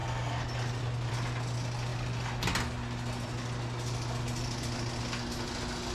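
Electric garage door opener raising a sectional garage door: a steady motor hum with the door running up its tracks, and a single sharp click about two and a half seconds in.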